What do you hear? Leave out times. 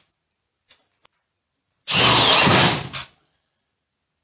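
Cordless drill boring through sheet metal in short bursts.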